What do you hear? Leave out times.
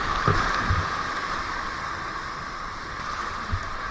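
Whitewater rapids rushing steadily around a kayak, with sharp splashes and several low thumps.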